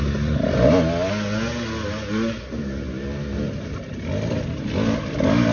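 Motocross dirt bike engine revving, its pitch rising and falling repeatedly as the throttle is worked.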